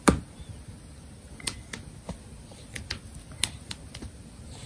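A cat batting at a feather wand toy on a mat: light, irregular taps and clicks, one louder near the start and a scatter of fainter ones after.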